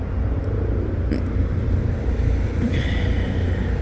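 Steady low rumble of distant engines, with a faint high whine about three seconds in.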